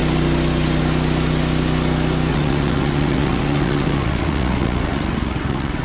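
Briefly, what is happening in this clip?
Band sawmill's gasoline engine running steadily.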